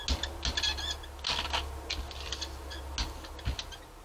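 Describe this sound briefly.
Hand brayer rolling acrylic paint across a gel printing plate: a sticky, crackling sound with many irregular clicks as the roller works the tacky paint out.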